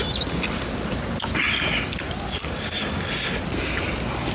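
Close-up eating sounds of someone working through meatballs in chili sauce: chewing and mouth smacks with sharp clicks scattered throughout, over a steady low background noise.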